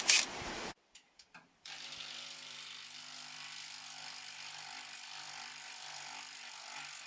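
A brief rush of loud noise, then a Makita cordless drill running with a steady, fairly faint motor hum as it backs out the bolts holding an aluminium cover.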